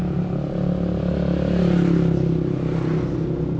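Motorbike engine running steadily while riding along the road, a little louder about one and a half seconds in.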